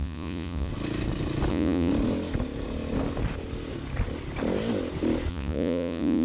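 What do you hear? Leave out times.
Off-road motorcycle engine under hard throttle, revving up and down in repeated surges as the bike accelerates and backs off, with sudden drops where the throttle is shut.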